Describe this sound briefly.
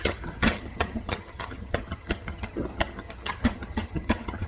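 Close-miked biting and chewing of a frozen ice cream bar with a hard shell coating: a dense, irregular run of crunches and crackles over a steady low hum.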